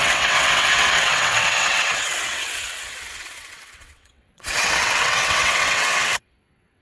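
Hand-held hammer drill boring into a plastered masonry wall for an anchor hole. It runs for about four seconds and dies away, then runs again for about two seconds and cuts off suddenly.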